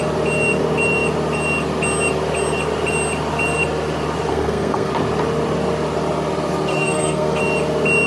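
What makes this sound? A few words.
reversing alarm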